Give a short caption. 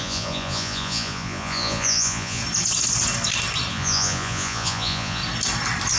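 Birds chirping.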